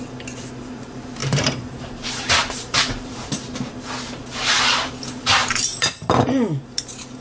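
Kitchen utensils and spice containers being handled while pepper is found and added to a bowl of seasoned flour: a string of short rustling, scraping bursts and light clinks, with a sharper clatter about six seconds in.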